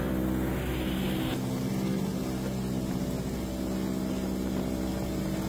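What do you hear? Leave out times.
Ford Tri-Motor's radial engines and propellers droning steadily in flight, heard from inside the cabin, with a constant rush of wind over it.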